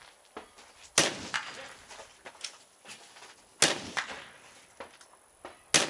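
Three rifle shots fired from the prone position, about two and a half seconds apart, each trailed by a short echo, with fainter sharp cracks in between.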